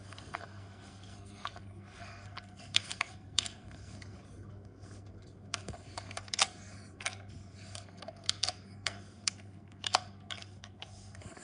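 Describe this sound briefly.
Irregular light clicks and knocks of plastic toy remote-control cars being handled and set down on a tiled floor.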